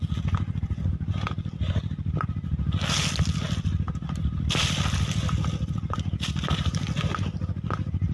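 Handfuls of urea fertilizer granules broadcast by hand, landing as short scattering bursts on dry soil and young plants about three times, with a few sharp ticks. Under it runs the steady low throb of an idling engine.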